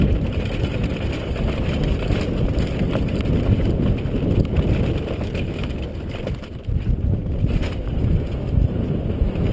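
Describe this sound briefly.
Wind buffeting a helmet-mounted action camera's microphone as a mountain bike descends a dirt trail at speed, with the tyres rumbling over the ground and the bike rattling.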